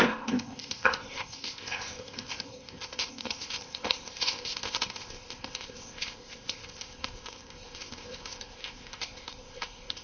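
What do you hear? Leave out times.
Electric popcorn maker heating corn kernels in oil and melted chocolate while its stirring arm sweeps them around the pan: scattered ticks, crackles and sizzle over a low steady hum.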